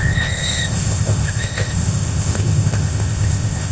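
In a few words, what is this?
monkey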